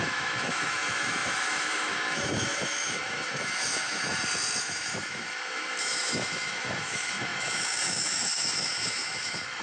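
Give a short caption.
Wood lathe motor running steadily while a hand-held chisel cuts into the spinning wood: a continuous scraping hiss over the motor's hum, broken by irregular small ticks.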